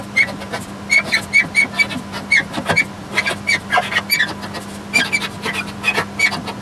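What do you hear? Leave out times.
Marker pen writing on a painted metal instrument lid: many short squeaky, scratchy strokes of the tip.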